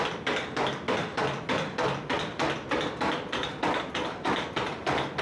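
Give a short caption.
Cassie bipedal robot's feet striking a hard floor as it steps in place and walks.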